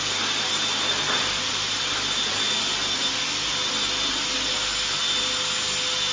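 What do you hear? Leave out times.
Stick vacuum cleaner running steadily over a floor, its motor giving a constant high whine.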